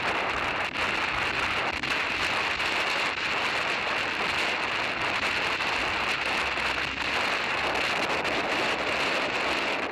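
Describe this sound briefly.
Loud, steady wind noise on the camera microphone from the rush of air during a fast bicycle descent down a mountain road.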